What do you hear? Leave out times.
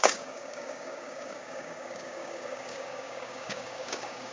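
Firewood processing machinery running with a steady hum, broken by a few sharp cracks and knocks and two bursts of hissing.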